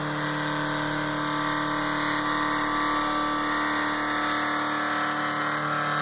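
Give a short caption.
Stepper motors of a homemade CNC router driving the gantry and head across the bed.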